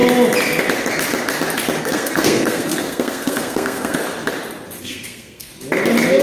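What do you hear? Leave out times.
Table tennis balls clicking off paddles and tables in quick rallies across several tables. People are talking in the background, at times louder than the ball strikes.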